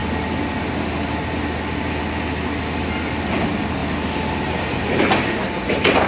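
Monorail train standing at the platform with a steady hum from its equipment, its doors sliding open, then a few sharp knocks near the end as someone steps aboard.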